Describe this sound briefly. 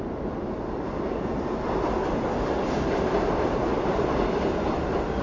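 O scale two-rail model passenger train rolling along the layout's track, a steady rumble of wheels on rail.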